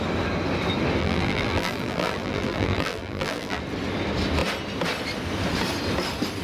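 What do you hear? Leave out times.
Freight train of tank wagons rolling past, wheels clacking over rail joints in a steady stream of clicks.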